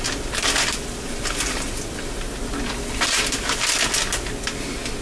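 Plastic zipper-top storage bag crinkling in short, scattered rustles as it is held open and handled with chicken thighs in marinade inside.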